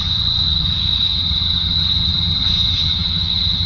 Coram, NY, USA - Acorns falling during a "mast year"
Recorded with MM Audio BSM-9 omnidirectional lavs, this captures the sounds of acorns falling from Large Oak trees during a record year for volume. They can be heard thudding the ground and bouncing off of various surfaces in this suburban neighborhood on a quiet, still night.
20 October 2016